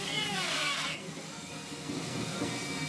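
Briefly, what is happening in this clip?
Dremel rotary tool with a carving bur grinding into wood, its motor whine dipping in pitch as the bit bites under load and rising again as it eases off, over and over.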